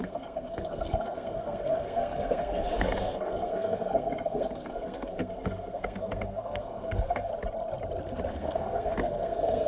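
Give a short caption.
Scuba diving heard underwater through a camera housing: a steady low hum.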